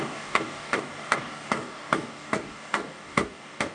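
Steady hammering on the frame of an old aluminum sliding patio door, about two and a half sharp blows a second, each with a short metallic ring, to knock the old door loose for removal.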